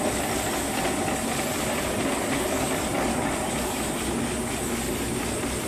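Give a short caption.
Ashok Leyland 370 diesel engine, set up as a stationary engine, running steadily with an even beat.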